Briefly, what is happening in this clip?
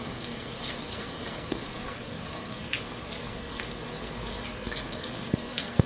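Scattered soft wet clicks and smacks from a boxer puppy mouthing at an adult dog's neck.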